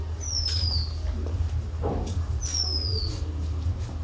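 A bird calling twice: each call a single thin, high whistle that slides down in pitch, about two seconds apart, over a steady low hum.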